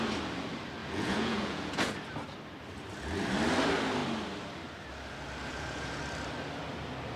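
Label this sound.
car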